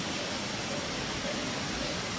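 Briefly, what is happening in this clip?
Steady outdoor background hiss with a single sharp click.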